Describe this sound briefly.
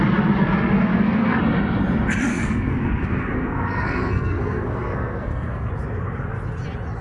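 Three Panavia Tornado jets flying past in formation.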